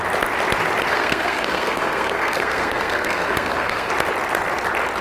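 Audience applauding steadily, many hands clapping, with a few louder single claps standing out.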